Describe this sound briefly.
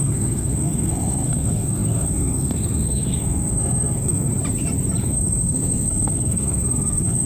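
Outdoor ambience: a steady low rumble of background noise under a constant high-pitched whine, with scattered short chirping calls throughout.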